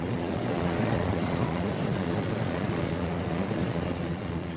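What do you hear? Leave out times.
Freight wagons rolling past on curved track: a steady rumble of steel wheels on rail with thin, high wheel squeal.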